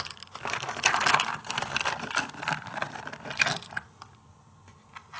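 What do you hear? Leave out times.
Hands handling plastic toy trucks and track pieces: irregular clicks, knocks and scrapes.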